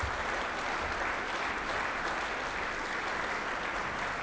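Audience applauding steadily for an award recipient as he comes up to accept.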